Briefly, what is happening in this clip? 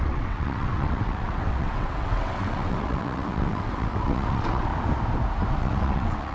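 Street traffic at a city intersection.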